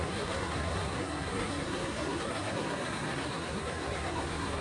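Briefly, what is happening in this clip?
Steady drone of heavy mining machinery: a Cat rope shovel working over large haul trucks whose diesel engines are idling, with no distinct bangs.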